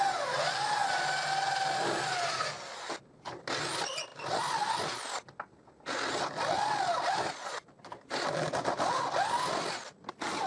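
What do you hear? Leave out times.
Hand-held electric drill with a 10 mm bit boring through wooden clamp strips, widening the existing bolt holes.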